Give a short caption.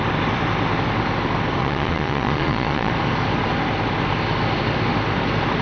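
Diesel engine of farm harvest machinery running steadily, an even sound that doesn't change.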